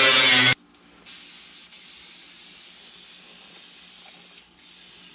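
A grinder runs loudly against the steel of the truck's inner wheel arch and stops abruptly under a second in. An aerosol spray can of rust paint then hisses steadily as the inner panel is coated, broken twice for a moment.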